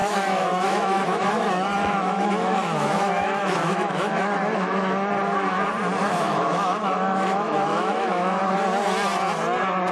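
Several 125cc two-stroke motocross bikes racing, their engines revving up and down as the riders work the throttle.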